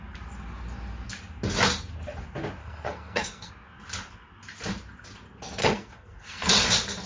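Kitchen handling sounds: a string of irregular knocks and clunks, about half a dozen, with a longer rustling scrape about seven seconds in.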